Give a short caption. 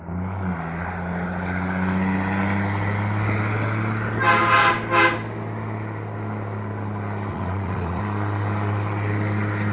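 Heavy truck's diesel engine pulling hard up a hill under a full load of concrete blocks, a steady low drone.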